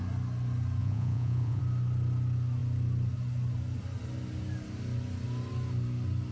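Loud live concert sound through a club PA: a sustained, heavy low bass drone that holds steady, with faint crowd voices over it.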